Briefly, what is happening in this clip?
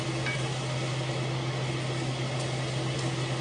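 Fresh egg noodles deep-frying in a wok of hot oil, the oil sizzling steadily over a constant low hum.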